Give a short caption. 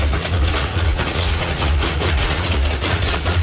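Plastic bag of seed-starting soil crinkling and rustling as it is shaken out over a tray, with a dense run of small crackles.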